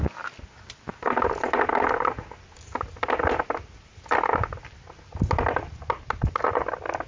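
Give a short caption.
Small, hard palm fruits being stripped by hand from a bunch and pattering into a bucket.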